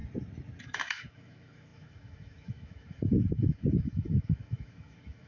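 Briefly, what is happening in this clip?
Handling noise from fingers turning an AA battery right at the camera's microphone.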